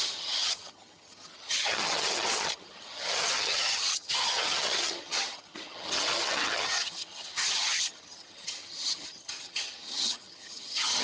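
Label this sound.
adhesive tape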